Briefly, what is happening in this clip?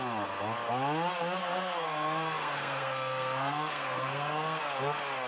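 Stihl MS 170 chainsaw's small two-stroke engine running under throttle while carving into a wooden post.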